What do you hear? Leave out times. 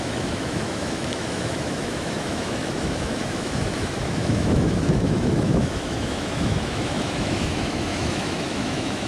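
Steady rushing roar of a muddy river in flood.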